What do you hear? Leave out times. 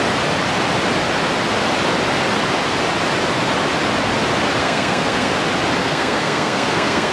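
The Aare river's white water rushing through a narrow rock gorge: a steady, unbroken rush of water.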